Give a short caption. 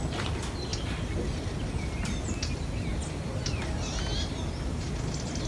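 Small songbirds chirping and twittering faintly in many short, repeated calls, over a low steady background hum.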